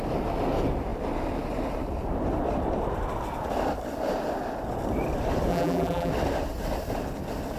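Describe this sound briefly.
Wind buffeting the microphone of a skier's camera during a fast downhill run, over the steady hiss and scrape of skis on packed snow. The noise swells and eases as the skier speeds up and turns.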